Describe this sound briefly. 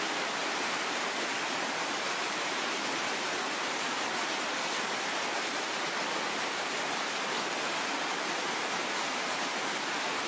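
Whitewater rapid rushing steadily, the churn of water pouring through a river hole.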